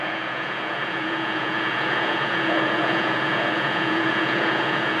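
O-gauge model train running on three-rail track: a steady rolling rumble of wheels on the rails with the hum of the locomotive's motor.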